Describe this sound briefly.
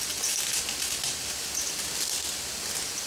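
Dried bread being crumbled by hand into a stainless steel mixing bowl.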